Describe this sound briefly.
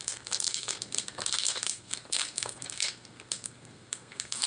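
Pokémon card booster pack's foil wrapper crinkling and being torn open by hand, a continuous run of irregular crackles.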